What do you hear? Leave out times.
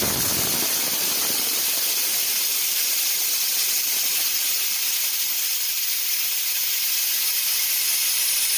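Compressed air hissing out of a low-noise oil-less air compressor's tank as it is bled empty before repair.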